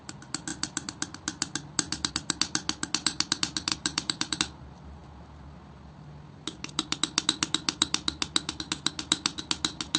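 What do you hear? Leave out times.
Metal palette knife mixing and spreading thick acrylic paint on a hard surface.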